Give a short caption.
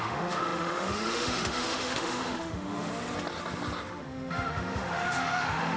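Drift cars sliding through corners, engines revving up and down over and over with long, wavering tyre squeal.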